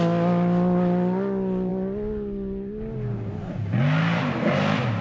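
Off-road race car engine at high revs, holding a steady note for about three seconds and then dropping away. From about four seconds in the revs swing up and down in quick arcs over a hiss of dirt and gravel.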